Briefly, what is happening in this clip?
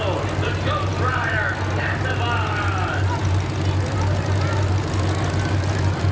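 Several V8 demolition derby cars idling together, a steady low rumble.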